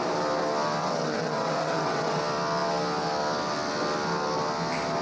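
Subway train's electric motors and equipment running in the station, a loud, steady drone made of many pitched tones over a rushing noise.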